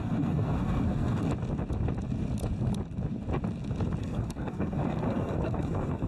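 Wind buffeting the microphone of a moving dog sled as a steady, loud rumble, with a few faint clicks.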